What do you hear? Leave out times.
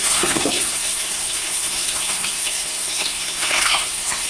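Paneer cubes frying in hot mustard oil in a kadhai, a steady sizzling hiss.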